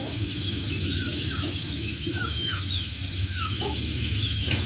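Night insects, crickets chirring in a steady, pulsing high drone, with short chirps scattered over it about every half second and a low steady hum beneath.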